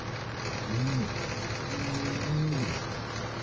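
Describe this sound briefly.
A steady hum runs throughout.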